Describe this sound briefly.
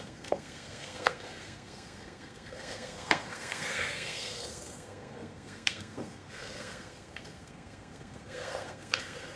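A sheet of printer paper being folded and creased by hand on a tabletop: rustling and fingers rubbing along the folds.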